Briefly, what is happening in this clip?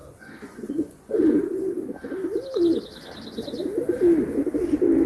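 A flock of Hünkari domestic pigeons cooing over and over with low, rolling coos.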